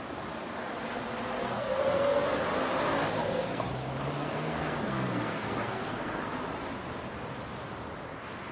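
A car driving past on the street, its engine and tyre noise swelling to a peak about two and a half seconds in and then fading into steady traffic noise.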